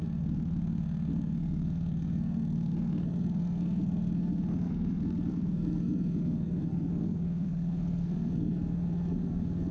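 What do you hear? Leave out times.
2005 Harley-Davidson Softail Springer Classic's Twin Cam 88B V-twin engine and exhaust running steadily under way, with a constant engine note.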